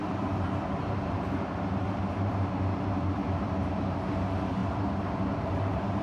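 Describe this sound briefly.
Kawasaki-CRRC Sifang CT251 metro train running at speed, heard from inside the car: a loud, steady, heavy rumble and pounding from its flat-spotted wheels on the rails.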